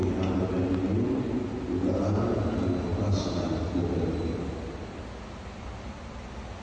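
A priest's voice at the lectern, echoing in a large church, falling silent a little past halfway.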